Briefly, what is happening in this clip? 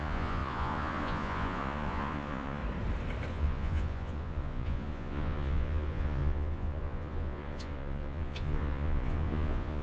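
City street traffic heard from a moving bicycle, a steady mix of passing cars and road noise, with low wind rumble on the microphone.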